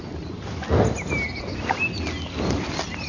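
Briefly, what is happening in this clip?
Zebras feeding on dry hay.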